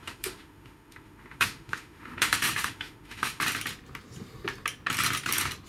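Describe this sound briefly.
Silver Reed LK150 knitting machine carriage pushed along the needle bed, clicking and rattling over the needles. It goes in several short, slow pushes as the first row after the cast-on is knitted carefully.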